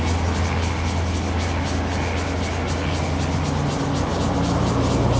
Jianxing Rd., Jhiben - Cicadas sound
Cicadas sound, Traffic Sound, Very hot weather
Zoom H2n MS + XY